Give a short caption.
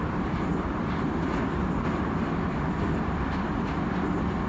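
Saint Petersburg metro train running through a tunnel, heard from inside the carriage: a steady, loud rumble with occasional clicks from the wheels on the rails.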